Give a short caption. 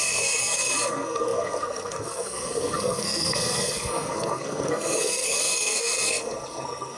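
Underwater recording of a scuba diver breathing through an open-circuit regulator.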